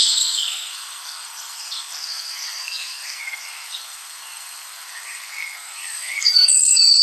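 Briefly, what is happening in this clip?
Chicken pieces frying in hot oil in a wok, sizzling and crackling in uneven waves.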